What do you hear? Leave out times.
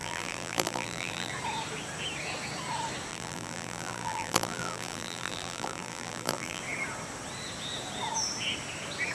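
Many birds chirping and calling at once in short, repeated notes over a steady background hiss. A few sharp clicks stand out.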